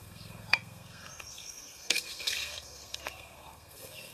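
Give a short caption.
Metal spatula scraping through thick pickle in an iron wok, with two sharp clinks of metal on the pan.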